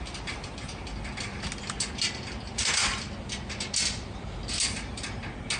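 Irregular small metallic clicks and ticks from hand work on an aluminium greenhouse frame, with a brief rattling cluster about two and a half seconds in and two single sharper clicks after it, over a steady low hum.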